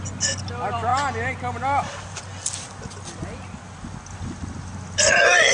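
A man gagging and retching: a few short voiced heaves in the first half, then one loud, harsh retch near the end as he throws up the juice he has just gulped down.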